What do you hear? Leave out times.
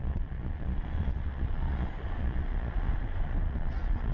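Wind buffeting the microphone at the open window of a moving car, a heavy, uneven rumble over steady road noise.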